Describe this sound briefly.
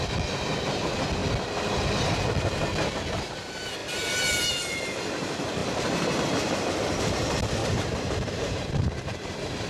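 Freight cars of a mixed freight train rolling past close by, steel wheels clattering over the rails in a steady rumble.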